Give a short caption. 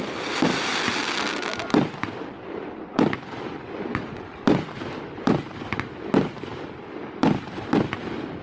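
Fireworks display.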